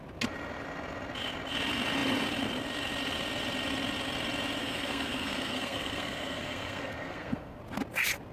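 Metal lathe switched on about half a second in, running steadily with an aluminium engine crankcase spinning in its chuck, then switched off near the end, followed by a few short metallic knocks.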